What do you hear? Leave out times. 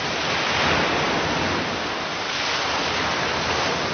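Ocean surf: waves breaking and washing in.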